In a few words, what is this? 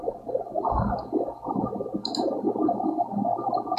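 clicks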